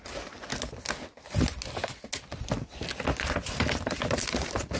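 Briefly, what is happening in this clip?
Scissors cutting into a thick plastic bag, and the plastic crinkling and rustling as it is pulled and handled open.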